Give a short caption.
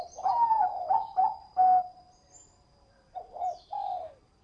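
Bangkok-type zebra dove (perkutut) singing.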